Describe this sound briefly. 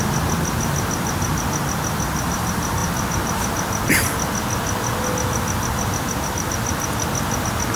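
Crickets chirping steadily in a fast, even high pulse over a low traffic rumble.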